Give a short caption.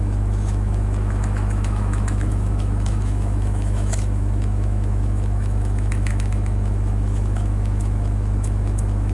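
Light rustling and scattered small ticks of dry powder being poured and tapped into a short metal pipe, over a steady low hum.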